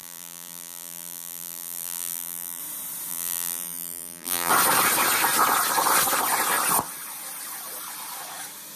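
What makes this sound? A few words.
plasma cutter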